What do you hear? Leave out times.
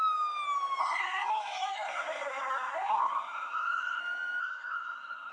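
LAFD rescue ambulance's siren on a slow wail.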